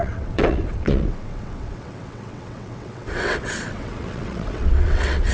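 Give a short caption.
A woman's sharp breaths and gasps, with a few sharp clicks or knocks.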